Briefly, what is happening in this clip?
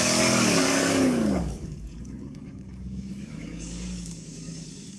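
Jeep Grand Cherokee ZJ's 5.2 V8 revving hard through mud, its pitch rising and falling several times over a loud hiss of spinning tyres and spraying mud and water.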